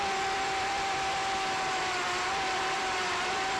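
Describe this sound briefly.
FPV racing drone's electric motors and propellers whining loudly, heard from the drone's own camera.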